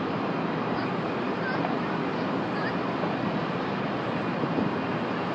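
Steady hum of distant city traffic.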